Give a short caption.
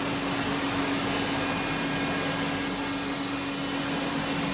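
Maize flour milling plant with its roller mills running: steady machine noise, one constant hum over an even hiss.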